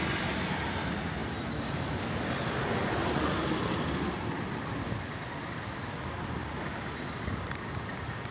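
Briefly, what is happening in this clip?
City street traffic: cars and vans passing with a steady rumble that swells as vehicles go by.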